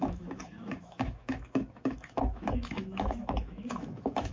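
Eating sounds: salad being chewed and crunched, with irregular wet clicks and crackles several times a second, while fingers pick through a plastic salad bowl.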